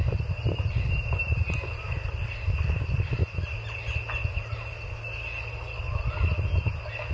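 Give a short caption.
Forest ambience: insects trilling steadily at a high pitch while small birds give short chirps and whistles throughout, over a low rumble.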